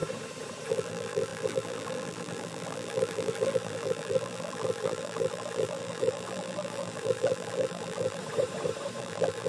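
Original Prusa Mini 3D printer running a print, its stepper motors buzzing in short stop-start bursts, a few a second, as the print head traces an open lattice pattern, over a steady hiss.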